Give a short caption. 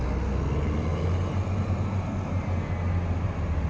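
Heavy diesel snow-clearing machines, among them a Caterpillar motor grader, running steadily with a deep engine rumble.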